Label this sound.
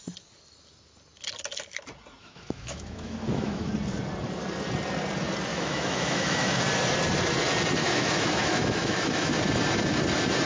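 car engine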